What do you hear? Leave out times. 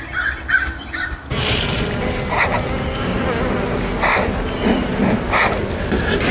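Honeybees buzzing around their hive entrance, with birds calling now and then.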